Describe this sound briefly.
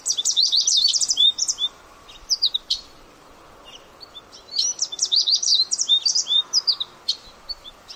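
Songbirds singing.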